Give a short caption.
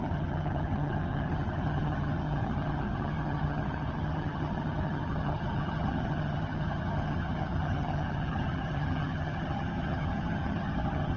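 Massey Ferguson 385 tractor's four-cylinder diesel engine running steadily under load as it pulls a rotavator and plank through flooded mud.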